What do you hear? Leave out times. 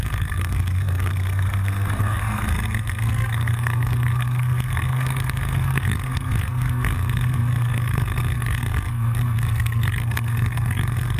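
Yamaha FJR1300 motorcycle's inline-four engine running at road speed, its pitch shifting up and down several times with throttle and gear changes. A clicking rattle runs through it from the camera's loose fairing mount.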